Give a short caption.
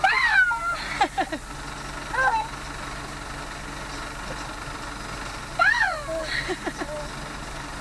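Steady hum of a car's engine and road noise inside the cabin. A few brief high-pitched squeals, each rising and falling, come now and then from a baby.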